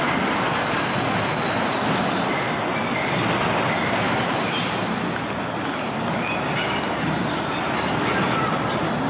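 Rainforest ambience: a steady rush of noise with a steady high-pitched insect drone over it, and a few faint, short, high chirps.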